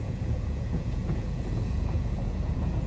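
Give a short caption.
Intercity Express train running along the track: a steady, loud low rumble with no breaks.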